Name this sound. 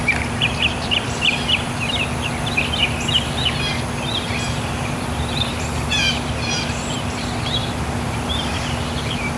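birds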